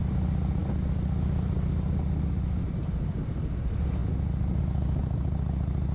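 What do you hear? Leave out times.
Cruiser motorcycle engine running steadily at highway speed, a low drone with rushing wind and road noise over it.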